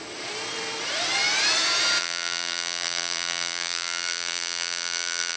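Cordless drill motor spinning up with a rising whine as a twist bit bores a hole through a plastic battery-pack case. The drill speeds up again a little after three and a half seconds in and runs on steadily.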